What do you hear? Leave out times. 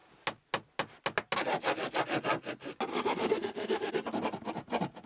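Hand saw cutting wooden boards.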